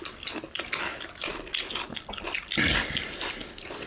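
Close, wet mouth sounds of eating juicy momo dumplings: rapid lip smacks and slurps as momo juice is licked from fingers, with a longer, louder wet slurp about three seconds in.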